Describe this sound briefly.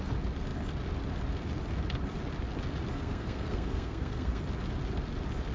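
Steady in-car driving noise in heavy rain: a low road rumble with the hiss of tyres on the flooded road and rain on the car, heard from inside the cabin.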